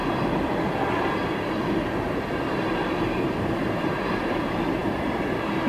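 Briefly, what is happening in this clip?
A freight train of empty ethanol tank cars rolling steadily past a grade crossing, its wheels running on the rails in an even, unbroken rumble.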